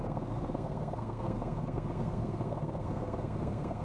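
A 1973 Cessna 172M's four-cylinder Lycoming engine and propeller running steadily, heard from inside the cabin as the plane rolls along the runway.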